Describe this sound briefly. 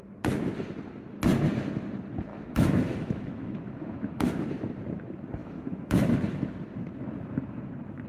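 Aerial fireworks shells bursting: a light crackle.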